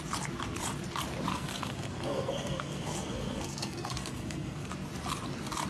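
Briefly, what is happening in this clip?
Two golden retriever puppies crunching and chewing raw broccoli: many sharp, irregular crunches over a steady low hum.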